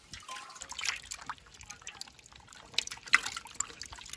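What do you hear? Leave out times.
Water sloshing and dripping in an aluminium basin as hands grab and stir a mass of climbing perch, in irregular wet splashes.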